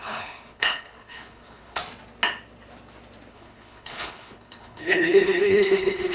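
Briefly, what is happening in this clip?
Metal whisk clinking against a mixing bowl as cake batter is beaten by hand: a few sharp separate clinks.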